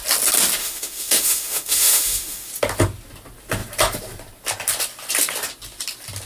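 An Obsidian football trading-card hobby box being handled and opened by hand: an irregular run of cardboard taps, scrapes and rustling.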